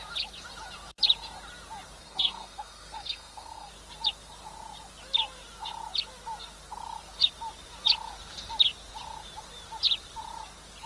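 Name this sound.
animal call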